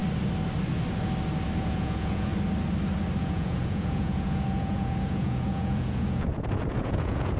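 Tour boat's engines running at speed, a steady low drone over the rush of the churning wake, with a faint steady whine on top. About six and a half seconds in, the sound cuts to gusty wind buffeting the microphone.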